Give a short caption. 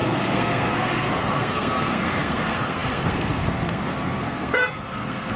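A train passing close by.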